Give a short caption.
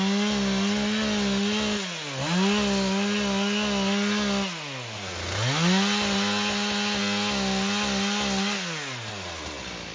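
Stihl chainsaw cutting up an ice-covered fallen branch.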